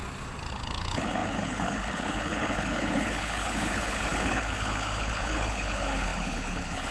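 Farm tractor's diesel engine running steadily as it pushes fill dirt with its front dozer blade; the sound grows fuller about a second in.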